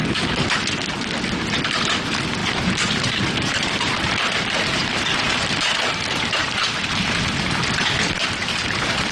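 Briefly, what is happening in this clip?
Rain falling hard during a severe thunderstorm, full of sharp ticks of drops striking the roof and gutters.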